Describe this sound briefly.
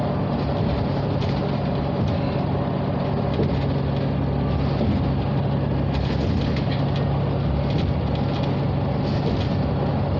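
Steady cabin noise from inside a bus running at speed: a constant low engine hum over road and tyre noise.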